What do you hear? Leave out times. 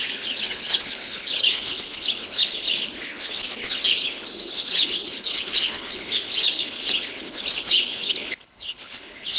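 Small songbirds calling and twittering: short, high, thin notes in quick runs.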